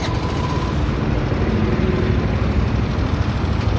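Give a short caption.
Hero Pleasure Plus BS6 scooter's 110.9cc single-cylinder fuel-injected engine running steadily, with a fairly decent sound.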